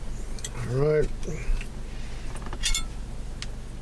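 A metal fork clinking and clicking as it is picked up, with one sharp clink about three seconds in. A short wordless sound from a man's voice comes about a second in.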